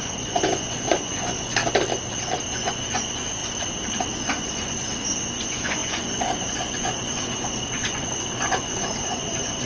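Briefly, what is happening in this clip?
Crickets trilling steadily in one unbroken high tone.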